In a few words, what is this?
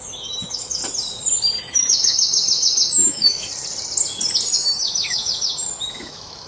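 knife scraping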